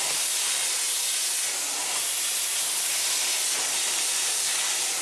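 Vacuum cleaner with a round brush nozzle running steadily, sucking spilled breadcrumbs off a gas hob: an even, loud hiss.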